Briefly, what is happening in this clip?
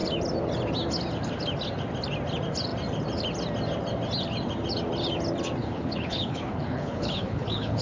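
Small songbirds chirping and tweeting: many short, high chirps in quick runs throughout, over a steady low rumble.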